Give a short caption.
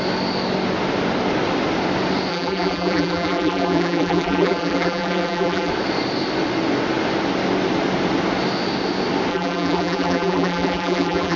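Automatic french fries production line machinery running.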